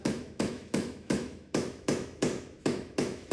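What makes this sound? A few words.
hammer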